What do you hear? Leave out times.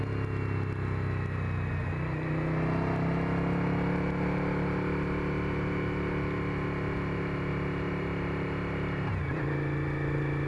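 Suzuki SV1000's 996 cc V-twin engine running under way.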